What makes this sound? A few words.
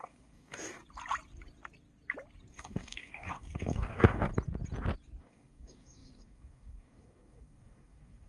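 water splashing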